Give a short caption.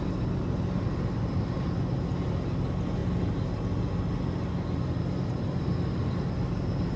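Tractor diesel engine and sugar beet harvester running steadily at close range, a constant engine drone with the harvester's machinery noise over it while it digs beets.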